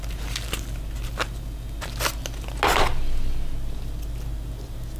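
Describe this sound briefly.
Sticky rice being pulled apart by hand from a woven bamboo sticky-rice basket: soft rustles and small clicks of the basket and rice.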